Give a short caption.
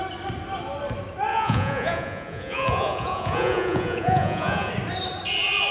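Basketball being dribbled on a hardwood sports-hall court, with repeated bounces, sneakers squeaking and voices calling out across the hall.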